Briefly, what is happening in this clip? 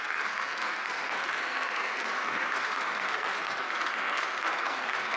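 Audience applauding.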